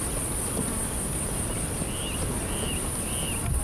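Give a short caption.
Steady high-pitched buzzing of insects.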